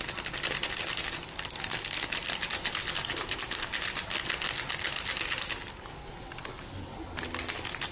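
Plastic seasoning sachet crinkling in a fast run of small clicks as it is squeezed and shaken to pour out powdered stock. It stops about five and a half seconds in, with a few more crinkles near the end.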